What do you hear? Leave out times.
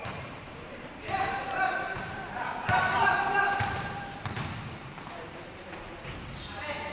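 Basketball dribbled and bouncing on a hardwood gym floor during a game, with repeated sharp impacts ringing in a large hall and players calling out to each other.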